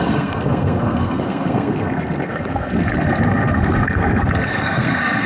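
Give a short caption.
Scuba diver breathing through a regulator underwater.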